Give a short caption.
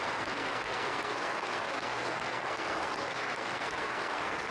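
Long standing ovation.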